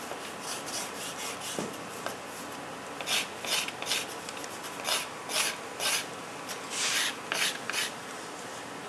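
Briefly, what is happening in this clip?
Pastel stick scratching across paper on a drawing board in repeated short strokes.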